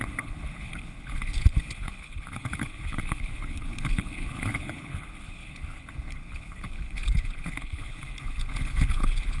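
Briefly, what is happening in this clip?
Downhill mountain bike rattling and clattering over a rough dirt and gravel trail, with tyres crunching and wind buffeting the microphone at speed.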